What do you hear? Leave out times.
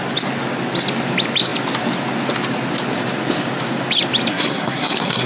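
Newly hatched chicks peeping: many short, high chirps, some in quick runs, over a steady low hum from the incubator.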